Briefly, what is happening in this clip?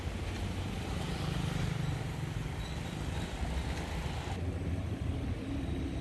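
Road traffic on a town street: cars going by with a steady low rumble.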